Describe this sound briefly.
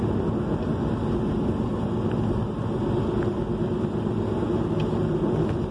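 Steady road and engine noise of a car cruising on a highway, heard from inside the cabin.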